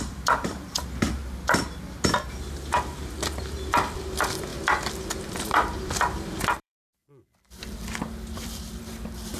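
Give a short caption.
A large knife chopping raw jackfruit on a wooden board: sharp, irregular knocks.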